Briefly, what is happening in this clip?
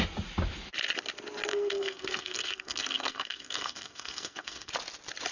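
Cardboard box and plastic packaging of a shower fixture kit being opened and handled.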